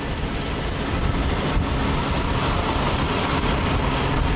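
Steady cabin noise of a turbocharged 1999 Acura Integra GSR cruising at highway speed: its built B18 engine running together with road and wind noise. The engine has one cylinder with low compression, which the owner says leaves it running on about three cylinders.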